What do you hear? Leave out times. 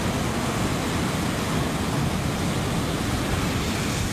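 Rough surf breaking on a sandy beach: a steady rushing wash of waves, with wind gusting on the microphone.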